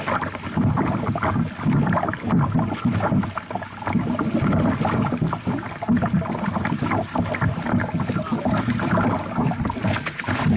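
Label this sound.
water splashing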